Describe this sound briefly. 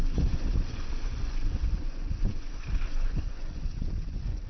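Wind rushing over an action camera's microphone as an e-mountain bike rolls along a muddy forest track, with the tyres and bike rattling over the ground.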